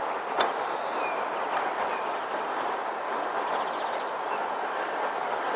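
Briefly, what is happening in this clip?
Eurasian magpie chattering.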